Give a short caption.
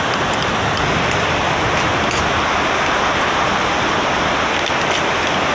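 Steady sizzling hiss of chili con carne pasta cooking in a pan over a campfire, with a few small sharp pops scattered through it.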